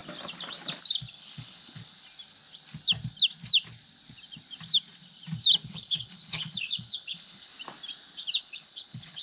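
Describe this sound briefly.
Newly hatched chicks peeping: short, high, falling cheeps scattered throughout, a few of them louder.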